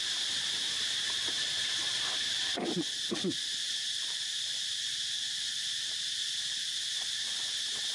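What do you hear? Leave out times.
A steady, high-pitched insect chorus.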